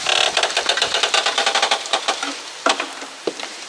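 Old carved wooden door being pulled open: a loud creak from its hinges, a fast run of clicks about ten a second that slows and fades over about two seconds. A few single knocks follow near the end.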